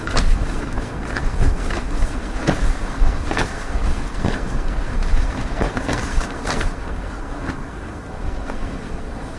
berlin: friedelstraße - the city, the country & me: motorbike cover
motorbike cover flapping in the wind
the city, the country & me: february 1, 2013
Berlin, Deutschland, European Union, 1 February 2013, 02:54